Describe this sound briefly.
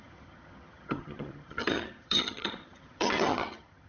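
Hand wrench tightening a bolt on a metal rod-holder bracket: irregular metallic clicks and knocks of the tool on the bolt and bracket.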